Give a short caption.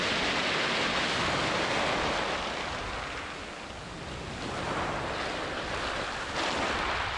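Sea waves breaking on a shingle beach, the surf rushing up and draining back over the pebbles.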